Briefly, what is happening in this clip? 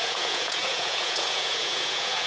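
Steady hissing outdoor background noise with a faint, steady high tone and scattered light clicks.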